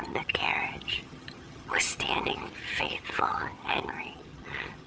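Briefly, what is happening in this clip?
A woman whispering close to the microphone, breathy and unvoiced, with a few small mouth clicks between the words.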